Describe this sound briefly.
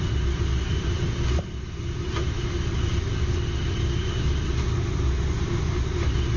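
Coleman Mach rooftop RV air conditioner running with its compressor and blower fan on, heard from beneath the ceiling vent: a steady low rumble with a constant hum.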